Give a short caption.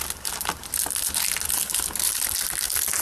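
Clear plastic shrink-wrap being torn and peeled off a Blu-ray case, crinkling and crackling irregularly.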